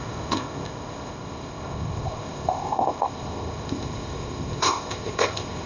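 Hard plastic clicks and snaps as the dust cup and filter of a Kenmore DS4020 cordless stick vacuum are worked loose by hand. There is a quick run of clicks about halfway through, then two sharp snaps near the end; the vacuum motor is not running.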